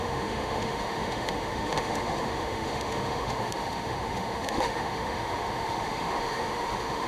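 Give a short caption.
Steady wind rush and road noise from a two-wheeler moving at speed, with the wind buffeting the microphone.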